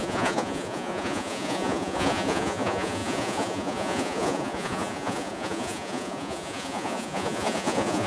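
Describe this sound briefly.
Double-stack container train's well cars rolling past at speed.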